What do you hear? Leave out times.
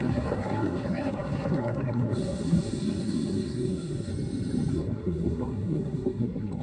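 Underwater recording of a scuba diver breathing through a regulator: a steady low rumble of water.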